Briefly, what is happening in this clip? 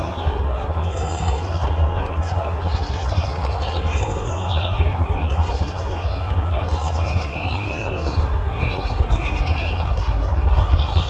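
Birds chirping over a steady low rumble of wind on the microphone.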